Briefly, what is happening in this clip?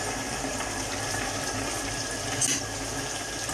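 Slotted spatula stirring vegetables in a steel saucepan, with scattered clinks and scrapes against the pot over a steady faint hiss.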